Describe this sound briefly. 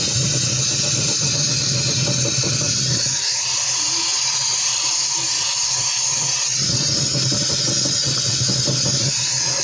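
Brazing torch flame hissing steadily over a low hum as it heats a puncture in a refrigerator freezer's evaporator wall to clean the leak area. The tone shifts slightly a few times.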